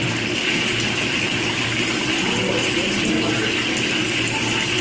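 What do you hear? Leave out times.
Steady rushing hiss of water, with a low hum beneath it.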